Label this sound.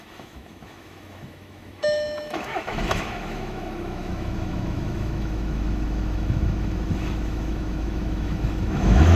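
diesel engine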